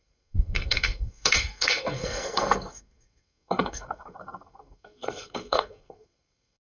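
Handling noises: an irregular run of clicks and knocks with rustling, the loudest being two sharp knocks about a second in, then lighter clicking.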